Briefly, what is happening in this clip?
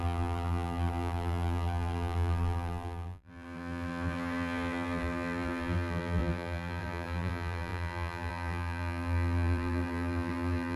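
40 hp three-cylinder Mercury two-stroke outboard running under way with a newly fitted fuel pump, steady and without faltering.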